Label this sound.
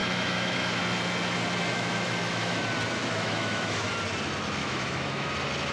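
snowmobile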